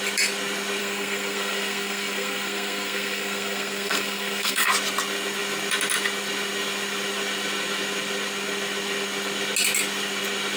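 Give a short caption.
Water boiling hard in an aluminium pot on a portable gas stove, a steady hum underneath, with a few short knocks and clinks of a wooden spoon against the pot as it stirs.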